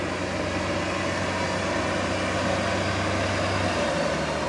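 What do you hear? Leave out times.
Heavy diesel engine of an airport fire truck running steadily as it drives slowly past, over a steady hum.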